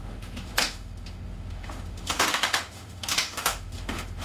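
Cardboard shipping box being opened by hand: several short rips of packing tape and cardboard tearing, with a crackle of cardboard between them.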